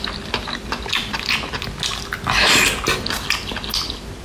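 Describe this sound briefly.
Close-miked eating of sauced oysters: wet slurps, chewing and mouth clicks.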